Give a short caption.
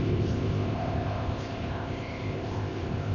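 Steady electrical hum and fan noise from the shop's refrigeration and kitchen equipment, a constant low buzz with a few fixed higher tones above it.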